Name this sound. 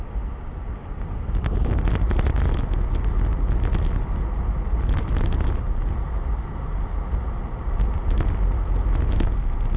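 wind noise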